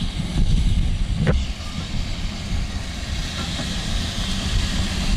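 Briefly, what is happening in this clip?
BR Standard Class 2 2-6-0 steam locomotive 78022 approaching under steam with rapid exhaust beats.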